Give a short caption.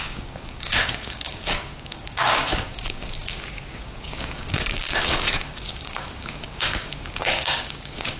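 Foamy slime being squeezed by hand and pulled out of a flexible plastic compartment tray: irregular sticky crackling and squishing as it stretches and its air bubbles pop.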